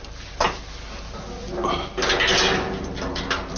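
Metal latch and padlock on a storage-room door being worked by hand: a sharp metallic click about half a second in, then rattling and scraping as it is fastened.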